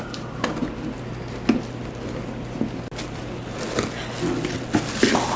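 Paper sticker seal peeling off a cardboard box and the box flaps being opened: scattered scrapes and taps of cardboard, then plastic wrapping rustling near the end.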